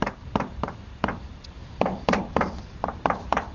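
Chalk writing on a blackboard: a quick, irregular run of sharp taps and short strokes as the chalk strikes and drags across the board.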